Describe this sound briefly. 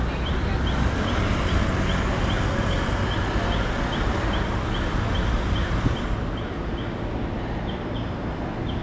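Wind rushing on the microphone and street traffic noise during a city bicycle ride, steady throughout.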